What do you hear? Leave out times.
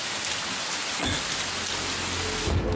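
Steady rain falling on pavement.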